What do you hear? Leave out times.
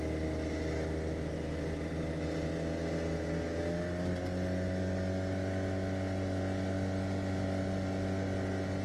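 2014 Arctic Cat side-by-side UTV's engine running under way at a steady road speed, heard from the open cab.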